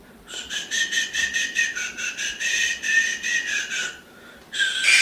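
A high, warbling whistle that pulses about seven times a second with a slightly wavering pitch and stops about four seconds in. It is followed near the end by a short, louder whistled note with a hiss.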